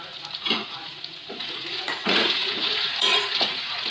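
Wooden spatula stirring sauce-coated cauliflower pieces in a hot nonstick kadai, with a sizzle and several scrapes and knocks of the spatula against the pan. The stirring grows louder about two seconds in, and the sharpest knock comes near the end.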